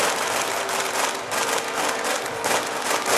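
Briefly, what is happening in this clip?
Large crowd applauding steadily and without a break, with a faint held note sounding beneath the clapping.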